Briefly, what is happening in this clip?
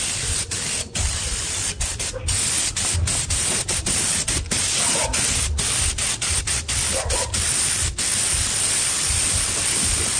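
Gravity-feed paint spray gun hissing as it sprays paint, broken into many short bursts with brief gaps.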